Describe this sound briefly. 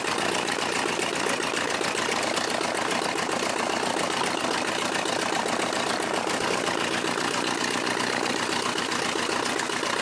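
Vintage de Havilland biplane piston engines idling while the aircraft taxi, a steady, fast, even chugging of engine and propeller.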